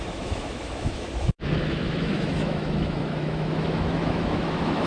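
Sea surf and wind on the microphone, with a low steady hum after a short break in the sound about one and a half seconds in.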